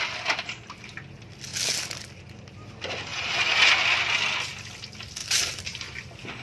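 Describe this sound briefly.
Wet river clam shells clattering and rustling against each other in a plastic basket.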